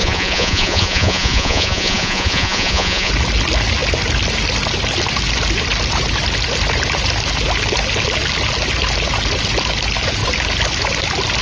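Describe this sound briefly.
Steady rush of flowing water: an even hiss that does not change.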